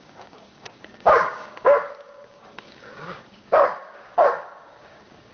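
German Shepherd barking five times in short, loud, roughly paired barks: excited play barking.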